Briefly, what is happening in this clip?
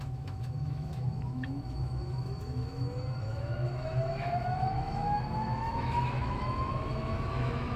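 Budapest Metro M4 train (Alstom Metropolis) pulling away and accelerating in the tunnel.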